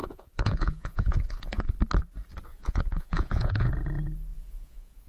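Close knocks and scrapes of an action camera being handled and set down on a concrete path, right on the microphone. After them a low ringing tone fades away over about two seconds.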